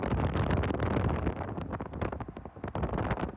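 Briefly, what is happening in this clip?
Wind buffeting the phone's microphone from a moving vehicle, a loud gusty rumble with the vehicle's road noise underneath.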